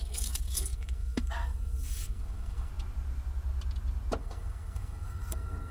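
Steady low rumble of a car running, with several sharp clicks and knocks from the cabin and a brief rustle about two seconds in; a faint steady high tone sits over it from about a second in.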